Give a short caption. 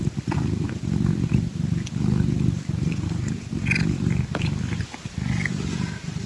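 Mother cat purring steadily close up while nursing her kittens: a continuous low rumble.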